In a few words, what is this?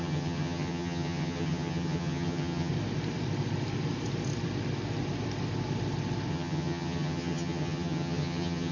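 room hum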